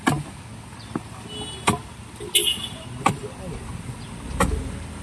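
A steel bar being jabbed into stony ground, giving a handful of sharp knocks at irregular intervals of about a second. A short low rumble comes near the end.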